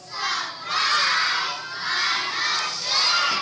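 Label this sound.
children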